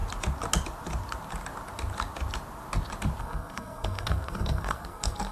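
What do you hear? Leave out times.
Typing on a computer keyboard: a continuous run of quick, irregular key clicks.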